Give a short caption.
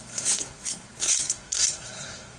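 Black tape being pulled and torn off a cardboard package box: a run of short, irregular ripping and crinkling noises.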